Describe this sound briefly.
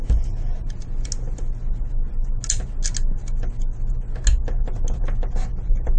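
Hex key turning the clamping bolts of a metal AR-15 rail handguard that are getting tight: scattered small clicks and scrapes of the key in the bolt heads and of hands handling the rail.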